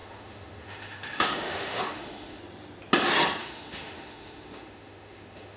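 Steam-generator iron giving two short hisses of steam, each about half a second long, the first about a second in and the second about two and a half seconds in.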